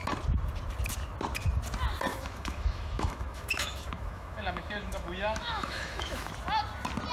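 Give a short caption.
Tennis balls being struck by rackets and bouncing on a hard court in a groundstroke rally.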